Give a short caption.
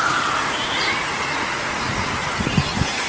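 Small birds chirping on and off over steady outdoor background noise.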